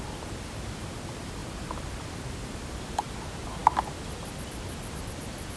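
Steady low outdoor background noise with a handful of faint short clicks: one at the start, then more at about two, three and four seconds in, the last a quick double.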